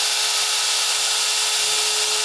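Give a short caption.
A DIY CNC router's spindle running steadily while its V-bit carves shallow passes into MDF, a continuous high whine and hiss.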